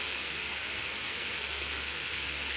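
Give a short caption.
Steady background hiss, with a low hum underneath that cuts out briefly now and then.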